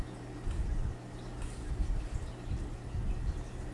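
Handling noise from drawing with a Sharpie marker on card stock: low bumps and rumbles of the hand and paper on the desk, a few faint short scratches of the marker tip, over a steady low hum.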